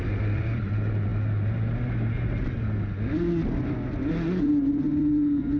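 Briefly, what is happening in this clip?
Dirt bike engine riding through long grass.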